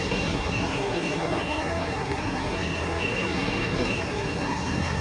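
A heavy vehicle's reversing alarm beeping in a high, evenly repeating pattern over the low steady rumble of its engine running.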